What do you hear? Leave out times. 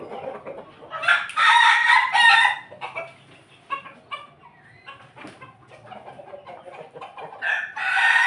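Chickens clucking.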